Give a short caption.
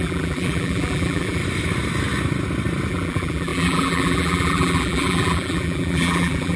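Race quad engines idling together, including a Suzuki LTR 450's single-cylinder four-stroke, as the quads wait to start.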